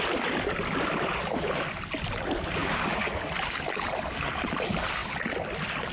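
Shallow water sloshing, with irregular splashes, as a hooked snook is pulled through the shallows onto the sand. Wind rumbles on the microphone.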